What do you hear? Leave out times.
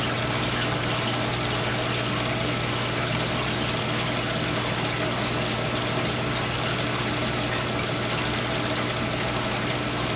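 Saltwater aquarium's circulating water trickling and pouring, with a steady low hum underneath.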